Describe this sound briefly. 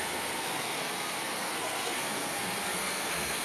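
Fast floodwater rushing down a street in a steady, loud, unbroken wash of noise.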